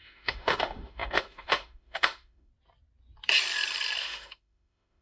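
Clicks and knocks of a Ryobi cordless angle grinder being handled. About three and a half seconds in, the grinder runs for about a second with a new 40-grit disc and cuts off suddenly: a test spin to see whether the disc rubs the guard.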